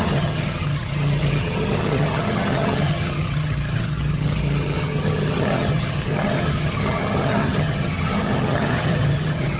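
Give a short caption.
Yamaha NMAX scooter's single-cylinder engine revved repeatedly through a Prospeed Black Series CNC aftermarket exhaust.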